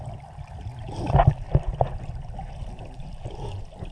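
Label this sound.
water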